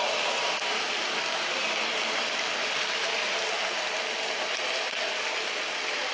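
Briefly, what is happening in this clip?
Steady outdoor background hiss with a few faint clicks.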